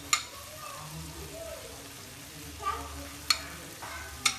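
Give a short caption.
Wooden spatula stirring and scraping onions, spices and diced tomatoes in a sizzling non-stick frying pan, with sharp clicks as it knocks the pan.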